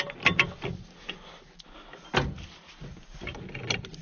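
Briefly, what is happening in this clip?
Pipe wrench working a nut on a hydraulic cylinder's chrome piston rod: irregular metal clicks, clanks and scraping as the jaws bite and are reset.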